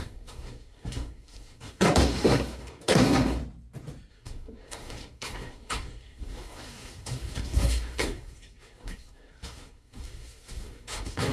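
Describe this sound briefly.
Scrap metal from stripped air conditioners being handled and tossed while loading: a run of clatters and knocks.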